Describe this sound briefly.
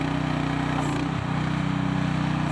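MIVA VA13 mini excavator's small engine running steadily as the machine travels on its tracks and works its boom. Its note shifts a little now and then.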